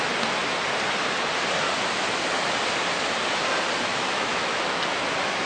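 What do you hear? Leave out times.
Steady rushing of the Capilano River in the canyon below, an even hiss of fast-flowing water.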